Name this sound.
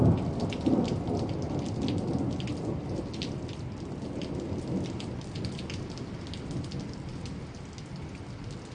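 thunderstorm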